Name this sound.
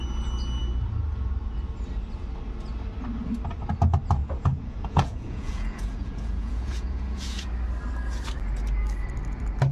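washing machine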